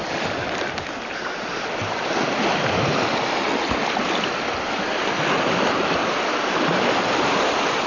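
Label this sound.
sea waves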